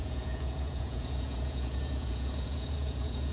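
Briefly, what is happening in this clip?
Diesel tractor engine running steadily under load while pulling a reversible mouldboard plough through soil.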